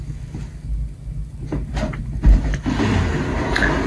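A cardboard shoe box handled by hand: a few faint taps, then one sharp knock about two and a half seconds in, followed by a hand rubbing and rustling over the box's surface, with another tap near the end.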